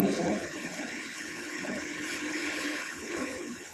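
A man speaking into a microphone, his voice ending about half a second in, then low room noise with faint voice traces.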